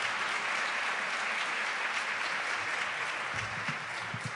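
Audience applause from a seated banquet crowd welcoming a speaker to the podium, steady at first and fading toward the end, with a few low knocks near the end.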